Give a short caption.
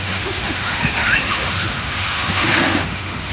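Snowboard sliding and scraping over packed snow, with wind on the microphone: a steady hiss broken by several louder rushing scrapes.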